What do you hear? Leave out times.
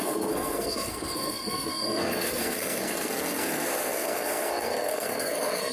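Freight train rolling slowly along the track, its steel wheels squealing on the rails in several thin, steady high tones over a dense rumble of rolling cars.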